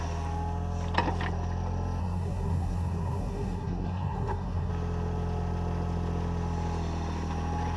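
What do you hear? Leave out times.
Takeuchi TB014 mini digger's diesel engine running steadily under working load, with higher tones above it that shift in pitch as the boom and bucket move.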